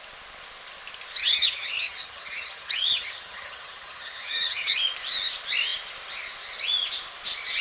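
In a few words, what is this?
bird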